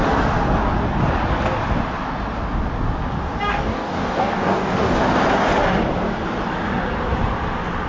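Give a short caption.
Road traffic on a residential street.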